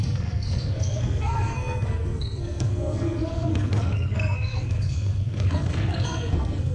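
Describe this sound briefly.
Basketballs bouncing on a hardwood gym floor during play, with repeated short thuds throughout in a large, echoing hall. Voices of players and spectators run alongside.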